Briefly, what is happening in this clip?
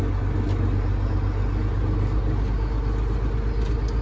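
Caterpillar 3406E inline-six diesel of a Freightliner FLD120 running steadily with a low, even hum, heard from inside the cab as the truck rolls slowly.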